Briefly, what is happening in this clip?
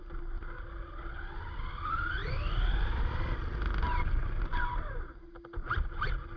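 Arrma Vorteks 4x2 RC truck's electric motor and drivetrain heard from a camera mounted on the truck: a whine that rises and falls in pitch as it speeds up and slows, over tyre rumble on paving.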